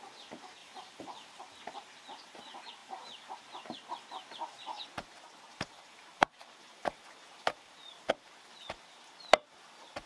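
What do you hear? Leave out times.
Wooden pestle pounding a soft white mash in a mortar.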